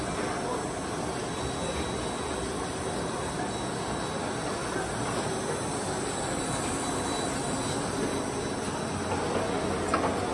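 Automatic rigid box making line running: steady machinery noise from the paper gluing machine's rollers and the conveyor. A sharp click comes about ten seconds in.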